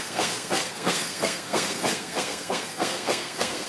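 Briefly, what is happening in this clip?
Climax geared steam locomotive.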